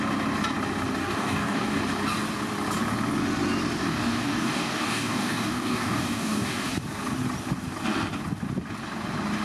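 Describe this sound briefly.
Scania 124C 420 dump truck's diesel engine running steadily while its tipper body is hydraulically raised to unload gravel.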